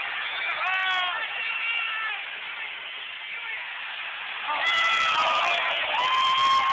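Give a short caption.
Hockey arena crowd noise: many voices talking and shouting at once.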